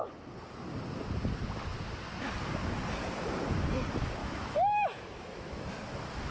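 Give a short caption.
Steady rush of a waterfall and choppy pool water close to the microphone, with wind noise. Three short cries from a swimmer in the cold water break through.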